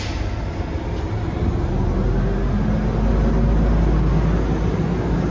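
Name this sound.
truck engine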